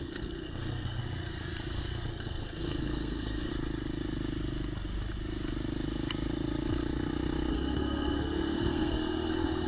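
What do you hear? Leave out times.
Dirt bike engine running under way on a rough dirt trail, its pitch rising and falling as the throttle opens and eases off. Sharp knocks and clatter from the bike jolting over the bumpy ground come through, a few of them louder.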